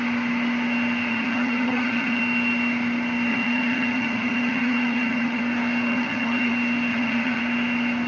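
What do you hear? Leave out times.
Steady electrical hum, a low even tone with a fainter high whine above it, unchanging throughout; no locomotive or steam sound is heard.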